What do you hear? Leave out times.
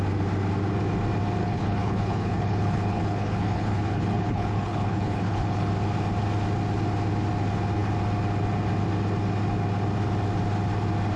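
Bass boat's outboard motor running steadily under way over a rush of wind and water.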